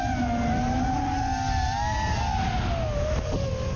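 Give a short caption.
Eachine Falcon 250 quadcopter's brushless motors and propellers whining in flight, heard from the onboard camera: several close pitches rise and fall together with the throttle over a steady low rumble.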